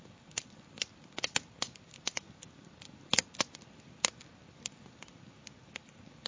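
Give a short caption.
Open fire crackling.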